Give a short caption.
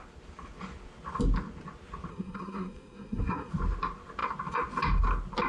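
Lug bolts being started by hand through a steel wheel into a VW Beetle's hub: scattered metallic clicks and ticks as the bolts are turned and seat against the wheel, coming in clusters, with a few dull knocks.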